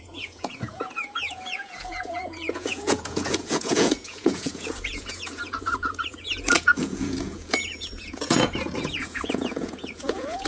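Chickens clucking and calling, with many short high chirps and one drawn-out call a little over half a second in. Two sharp clicks stand out, about four and a half and eight and a half seconds in.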